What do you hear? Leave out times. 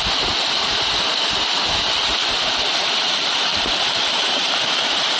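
A small forest creek tumbling over limestone ledges in a low waterfall: a steady rush of falling water, with a few brief knocks here and there.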